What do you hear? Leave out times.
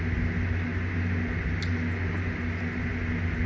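Steady low machine hum with a faint hiss, like a fan running.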